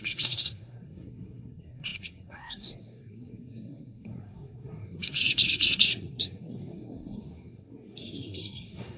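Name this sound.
bush warbler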